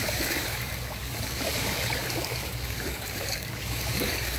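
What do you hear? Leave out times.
Small river waves lapping and trickling at a stony shoreline, with scattered small splashes over a steady low rumble.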